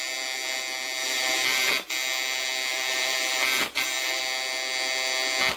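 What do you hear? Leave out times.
AC TIG welding arc on aluminium plate.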